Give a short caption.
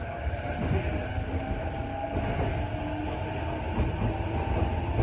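Running sound inside a JR East E233-6000 series motor car: the inverter and traction motors whine in several tones that rise slowly in pitch as the train picks up speed, over the steady low rumble of the wheels on the rails, with a few sharp clicks of the wheels over rail joints later on.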